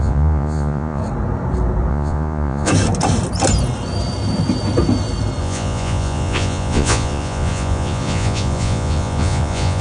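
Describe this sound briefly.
Electric fuel pumps of a 1989 Mercedes 560SEC running with the fuel pump relay jumped: a steady low hum with faint regular ticking and a few sharper clicks. The car has no fuel delivery, and the owner suspects the pumps, which he has described as clicking and knocking rather than running smooth.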